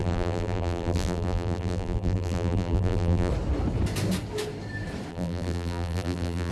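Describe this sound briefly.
Old open electric tramcar running on its rails.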